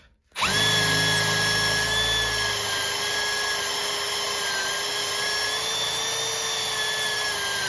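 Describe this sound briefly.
Parkside Performance PABSP 20-Li C2 cordless drill-driver with a brushless motor, in its high-speed gear. First come a few light clicks.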